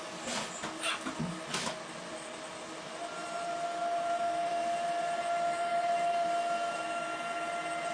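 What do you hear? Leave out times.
CNC lathe turning a metal workpiece.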